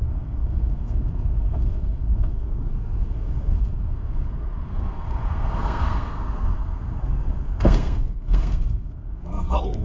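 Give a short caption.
Car cabin road noise while driving: a steady low rumble of tyres and engine.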